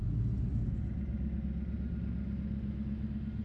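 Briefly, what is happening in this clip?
Twin-turbo V8 of a Saleen Mustang, run by a newly fitted Holley Terminator X fuel injection, just fired up.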